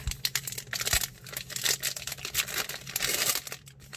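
Plastic wrapper of a Topps Archives baseball card fat pack being torn open and crinkled by hand: dense, irregular crackling and tearing, with a brief lull near the end.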